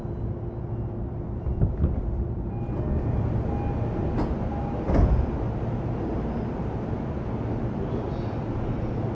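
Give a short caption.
Interior running noise of a JR East E233-0 series electric commuter train: a steady rumble of wheels on rail.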